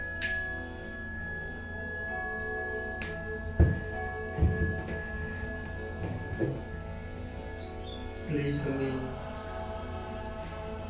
Unnamed Road, Dorchester, UK - Formal Tea Meditation Pt1
A formal tea meditation hosted by Brothers Phap Xa who facilitates and Phap Lich who prepares the tea. Guests are invited into the meditation hall with the sound of the bell, they enter in single file and bow to the two hosts. Phap Xa welcomes the guests and the ceremony begins with a short period of sitting meditation marked by three sounds of the larger bell. (Sennheiser 8020s either side of a Jecklin Disk on SD MixPre6)
1 October 2017, 10:30